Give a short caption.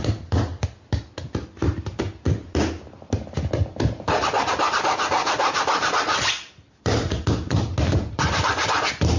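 Hands drumming on a large stretched blank canvas, with rapid finger and palm taps and thunks mixed with brushing rubs across its face.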